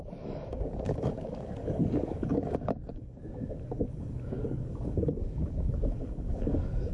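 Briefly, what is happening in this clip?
Wind rumbling on the camera microphone, with scattered clicks and rustles of fishing tackle being handled. There is a louder rustle late on.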